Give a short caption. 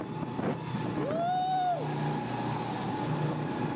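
Go-kart engine running steadily while the kart drives, with a steady whine that wavers slightly in pitch.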